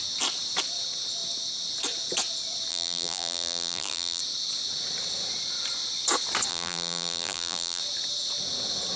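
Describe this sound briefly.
Steady, high-pitched chorus of insects, likely crickets, with a handful of short, sharp clicks or knocks scattered through it.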